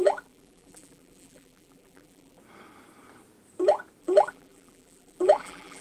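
Samsung WW9000 washing machine's touchscreen control panel giving short rising button-press tones as the menu is tapped through: one just after the start, then three close together about three and a half to five seconds in.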